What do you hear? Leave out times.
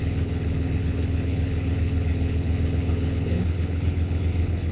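Tow boat's engine running under way, pulling a wakeboarder. Its pitch shifts a few times as the speed changes, over a steady rushing noise.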